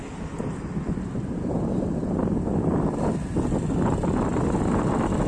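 Wind buffeting the microphone while moving: a steady low rumble with no clear pitch, growing a little louder.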